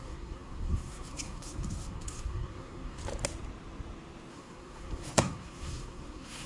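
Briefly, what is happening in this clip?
Cardboard and paperboard packaging handled by hand.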